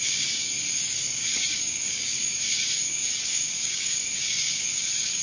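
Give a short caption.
Night chorus of singing insects, which the uploader takes for cicadas.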